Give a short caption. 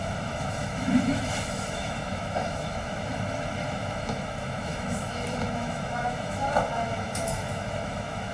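Steady background hiss and hum of a computer microphone in a pause between a teacher's words, with a few faint, brief voice sounds.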